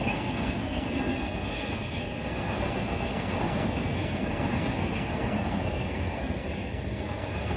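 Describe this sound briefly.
Freight cars of a CSX train (covered hoppers, an autorack, tank cars) rolling past at speed: a steady rumble and rattle of steel wheels on the rails, with faint high tones running over it.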